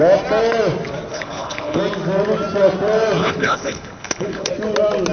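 Men's voices talking and calling out, with several sharp clicks in the last two seconds.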